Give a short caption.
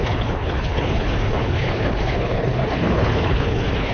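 KTM adventure motorcycle running steadily on a loose gravel mountain track, with engine rumble mixed with tyre noise.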